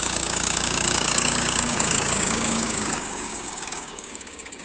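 Ford 3600 tractor's three-cylinder diesel engine running steadily while pulling a disc harrow through ploughed soil. The sound fades a little near the end, then cuts out abruptly for a moment.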